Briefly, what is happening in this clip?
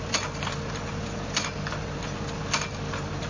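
Tractor running steadily while working a tractor-mounted automatic under-vine hoe through the soil.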